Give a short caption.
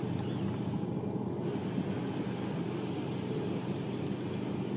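A steady low mechanical drone, with a few faint crunches of crispy fried chicken being bitten and chewed.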